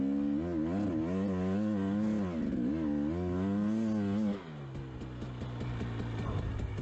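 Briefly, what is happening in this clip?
2017 Husqvarna TE 250 two-stroke enduro engine under load. It starts at a low idle.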